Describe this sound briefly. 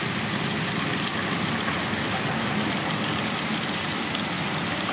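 Glazed chicken wings sizzling on an electric grill.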